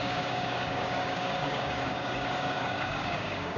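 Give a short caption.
Light dump truck's engine running under load to drive the hydraulic hoist as the bed tips and its load of soil pours out.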